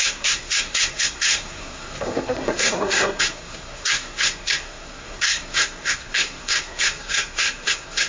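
Hand-twisted salt and pepper grinder being cranked: quick crisp clicks at about four a second, in several runs with short breaks between them.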